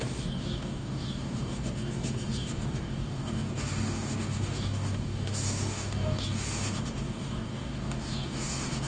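Pencil scratching across sketchbook paper in short bursts of strokes, busiest in the middle.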